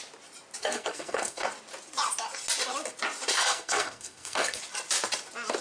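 Plywood hive panels knocking and clattering in irregular sharp knocks and scrapes as they are handled and fitted together into a box.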